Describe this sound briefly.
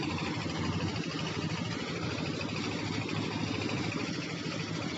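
A small engine running steadily with a steady hum.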